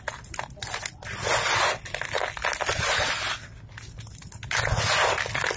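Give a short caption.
Dry, gritty red sand and dirt squeezed and crumbled in bare hands, crunching and hissing as the clumps break and the grains trickle back down. It comes in repeated handfuls with brief pauses between them.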